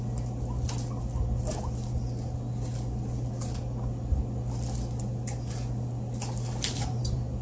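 Guinea pig eating: short crisp chewing and rustling ticks in irregular clusters, over a low steady hum.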